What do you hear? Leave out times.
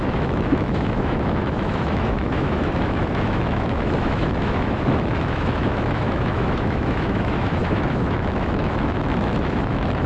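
Steady low rumbling noise with no tone or separate sounds in it.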